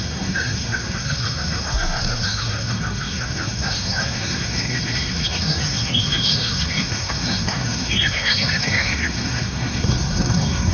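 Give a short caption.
Rural field ambience: birds chirping and giving rapid chattering trills over a steady high-pitched hum and a low steady background noise.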